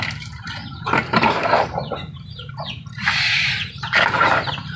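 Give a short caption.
Metal ladle scraping and stirring shredded young coconut through sticky brown-sugar syrup in a wide aluminium pan, in short irregular strokes.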